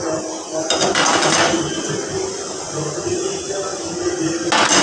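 Metal spatula scraping across a steel plate and the rim of an aluminium pot, in two short bursts: one about a second in and one near the end, over a steady low hum.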